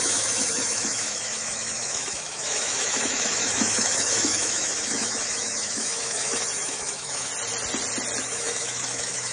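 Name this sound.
vacuum cleaner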